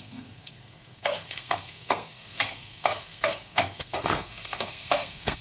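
Chopped garlic sizzling in hot oil in a non-stick frying pan. From about a second in, a spoon stirs it, scraping across the pan two or three times a second.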